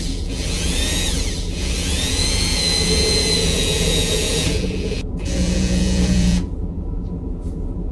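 Corded drill driving a flathead self-tapping screw through an MDF wall panel into a steel hat channel. The motor whines up to speed and runs steadily for a few seconds, then drops to a lower, louder hum for about a second and stops.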